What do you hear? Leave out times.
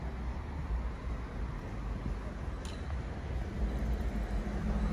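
A car moving along a city street, giving a steady low rumble of engine and road noise.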